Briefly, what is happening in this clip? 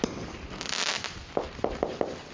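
Washington Wonder Category 2 firework cake firing a volley of shots.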